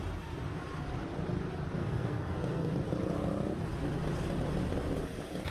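Wind rushing over the microphone of a moving motorcycle, over its engine running and tyres swishing on a wet road. A short knock near the end.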